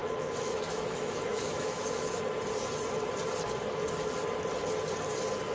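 Steady hum and hiss from a stainless steel pot of water heating on an electric cooker.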